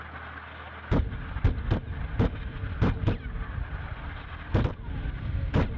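About eight sharp reports of weapons fire at irregular intervals over a low, steady rumble.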